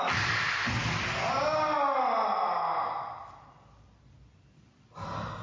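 A person's drawn-out, wordless vocal sound lasting about three and a half seconds, its pitch rising and falling in slow arcs with a breathy edge, like a long moan or sigh. A shorter breathy exhale follows about five seconds in.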